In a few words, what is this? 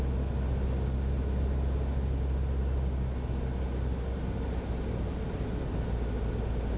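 airplane engine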